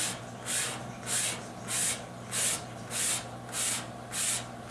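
A plastic ID card stroked over the backing paper of a wet-applied vinyl decal, a scraping hiss repeating about every 0.6 seconds, squeezing the application water out from under the decal.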